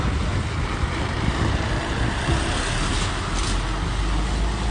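Container truck, a tractor unit towing a semi-trailer, driving past close by: a steady low engine note under tyre and road noise.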